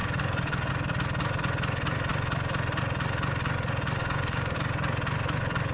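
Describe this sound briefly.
Vespa PX scooter's single-cylinder two-stroke engine idling steadily.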